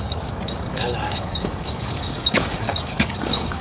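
Boxer dogs' paws and a person's footsteps on dry grass and leaves: irregular rustling and crunching footfalls with many small sharp clicks.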